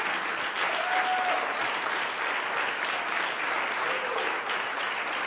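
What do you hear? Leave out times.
Concert audience applauding steadily, with a couple of short voices calling out over the clapping.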